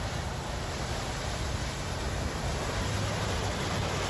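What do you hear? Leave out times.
Wind rushing over the microphone over the low drone of a Toyota Land Cruiser's engine and water splashing as the truck drives through shallow floodwater.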